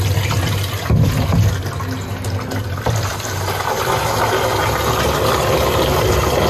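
Water running from a camping water bladder's outlet hose into a 22-litre container, a steady filling sound. There are two dull knocks a little over a second in.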